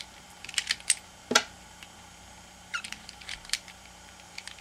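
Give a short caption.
Plastic clicks and clacks of a Holey Megaminx puzzle being handled, its pieces popped out, snapped back in and its layers turned.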